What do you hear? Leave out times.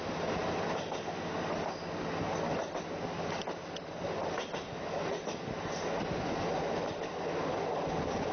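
Inside a diesel railcar, likely a KiHa 40, running steadily along the line. A constant diesel engine drone sits under the rattle of the carriage, with the wheels clacking irregularly over rail joints.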